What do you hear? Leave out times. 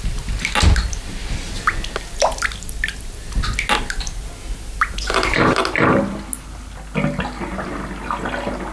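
Water splashing and dripping in a bathroom sink.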